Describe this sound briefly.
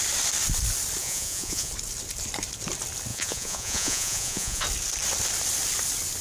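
Crushed malted grain pouring from a bag into hot water in a plastic cooler mash tun while a spoon stirs it in: the doughing-in of an all-grain mash.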